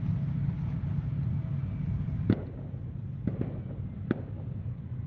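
A steady low rumble that fades about halfway in, then four sharp, short pops like firecrackers going off.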